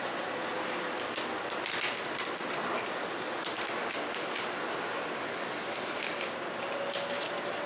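Thin protective plastic film crackling as it is peeled off a subwoofer's aluminium cone, in scattered sharp clicks and crackles over a steady hiss.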